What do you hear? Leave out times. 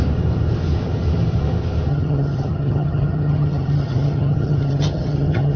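1995 KONE inclined traction elevator car travelling, a steady low rumble with scattered clicks and knocks.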